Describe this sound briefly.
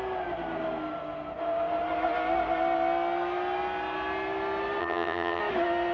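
BMW M3 GT2 race car's engine at racing speed, heard on board.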